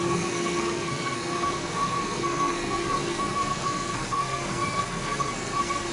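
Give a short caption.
Label printing presses and their unwinders and rewinders running: a steady mechanical din with a constant high whine.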